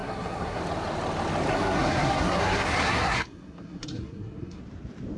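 Pickup truck carrying a truck camper driving over gravel toward the microphone, getting louder, then cut off suddenly about three seconds in. After the cut, wind buffets the microphone.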